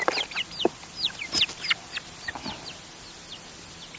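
Young chickens peeping: quick high chirps that drop in pitch, several a second, with a few light knocks in the first two seconds.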